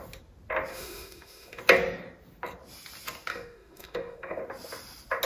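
A few faint clicks and light taps, the sharpest about one and a half seconds in, from a small hex-key tool working the set screw of a motorcycle front axle nut cover as the cover is pressed onto the axle.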